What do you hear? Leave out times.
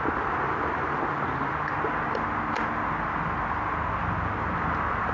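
Distant hovering police helicopter, faint as a low steady hum under a steady hiss.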